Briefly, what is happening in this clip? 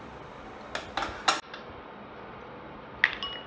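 Metal tongs and utensils clinking against a metal baking tray of seafood.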